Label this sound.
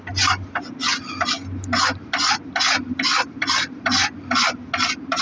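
pipe scraper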